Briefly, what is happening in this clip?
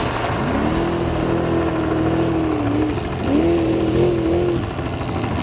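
Trophy truck engines revving hard as off-road race trucks go by on a dirt course, the pitch rising and falling in repeated surges.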